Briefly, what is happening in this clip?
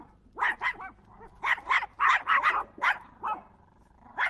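A small terrier barking.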